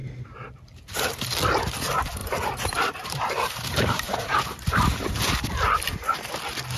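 A Rottweiler and a golden retriever play-wrestling: panting and dog noises mixed with paws scuffing in snow, starting after about a second and a half of quiet.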